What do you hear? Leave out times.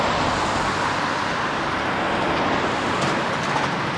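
Road traffic on a coastal highway: cars going by in a string of swells over a constant rushing background.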